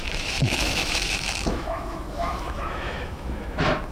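A person shifting and sitting down on a wooden bench: clothing rustling, with one thump about half a second in.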